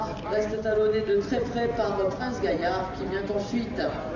Biarritz, hippodrome des fleurs
hippodrome, course de chevaux, horse race track, horse races